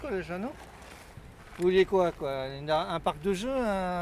Quai de Rouen, Roubaix, France - Un couple de cyclistes
Interview d'un couple de cyclistes